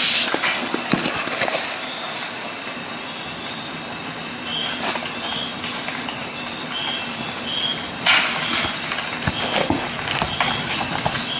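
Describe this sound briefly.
Handling noise from a metal link bracelet multi-tool.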